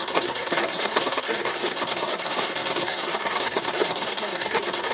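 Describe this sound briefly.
Sewing machine running, stitching lace onto fabric at a fast, even rate.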